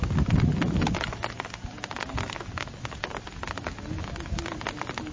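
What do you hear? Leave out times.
Outdoor ambience.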